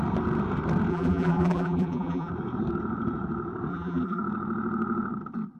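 Snowmobile engine running at a steady pitch, then cutting off abruptly near the end.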